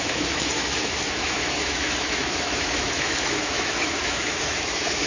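Heavy rain pouring steadily: a dense, even hiss.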